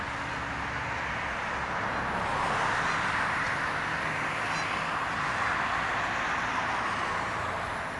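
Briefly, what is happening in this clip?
Steady road traffic noise, vehicles running past with a low engine drone underneath.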